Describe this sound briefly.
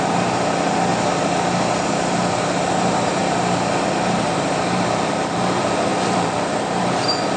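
Vertical milling machine running, its 3/16-inch end mill cutting a slot into a steel Sako rifle bolt on a 30-thousandths-deep pass: a steady motor hum.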